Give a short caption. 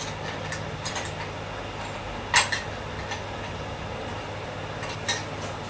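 Irregular light clicks and clinks of metal and plastic parts being handled and fitted together while assembling a sewing machine thread stand.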